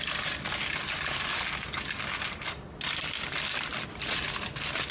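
Aluminum foil crinkling and crackling as it is folded and pressed shut into a packet around a fish fillet, with a brief pause about halfway through.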